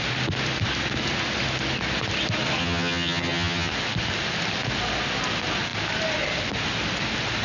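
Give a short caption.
Steady monsoon rain falling, a constant hiss with irregular sharp taps of drops hitting close by.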